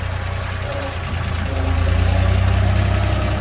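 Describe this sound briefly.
Tractor engine running steadily while it pulls a rotary hay tedder through cut grass.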